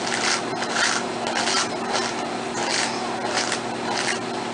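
Hands braiding hair: a run of short rustling swishes as the strands are crossed over and pulled tight, about one every half second.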